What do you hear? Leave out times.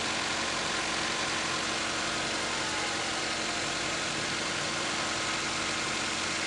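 1992 Honda Civic's engine idling steadily with the hood open, run so the freshly added coolant circulates through the cooling system after a radiator hose replacement.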